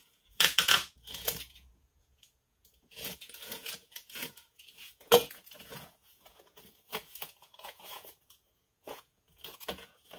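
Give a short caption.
Corrugated plastic (coroplast) sign panels scraping, rustling and flexing as they are handled and bent on a wooden board.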